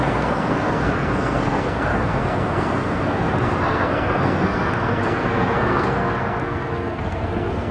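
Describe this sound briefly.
Busy city street ambience: many voices talking at once over traffic noise.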